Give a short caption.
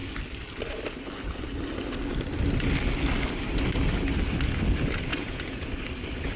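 Mountain bike riding down a dirt singletrack: tyres rolling over dirt and rocks, with wind on the microphone.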